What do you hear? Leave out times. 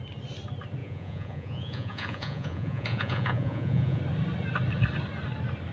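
Steady low outdoor background rumble with a few short high chirps and scattered sharp clicks of a cardboard toothpaste box being handled.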